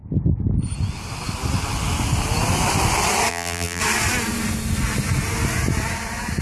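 Reptile Aphid X450 quadcopter's electric motors and propellers spinning up and whirring as it lifts off and hovers low. The whine rises and falls with the throttle and is loudest about two and a half to three and a half seconds in. A low rumble of wind on the microphone runs underneath.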